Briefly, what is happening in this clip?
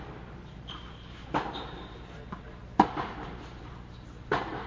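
Tennis ball struck back and forth in a rally.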